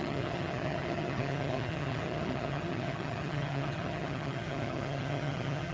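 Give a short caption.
Kitchen exhaust fan running over the gas stove: a steady low hum with an even rushing whoosh.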